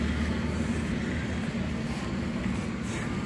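Maruti Suzuki Swift hatchback's engine running steadily, a low even hum.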